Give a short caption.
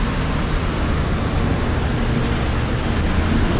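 City street traffic noise: a steady wash of passing vehicles.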